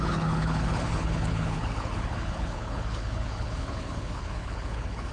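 Ford F-350 Super Duty pickup's engine idling steadily, louder at first and growing gradually quieter, with a low hum that drops away about a second in.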